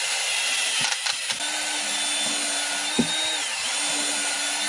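A 20V lithium cordless drill running steadily with its bit on a rusty leaf spring shackle, its whine dipping briefly past the middle as the motor slows under load.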